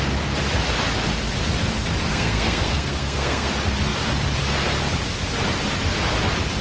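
A big whitewater river rapid: a steady, unbroken rush of churning, breaking water.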